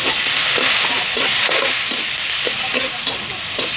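Metal spatula scraping and clinking against a steel wok as it stirs food frying in oil, over a steady sizzle.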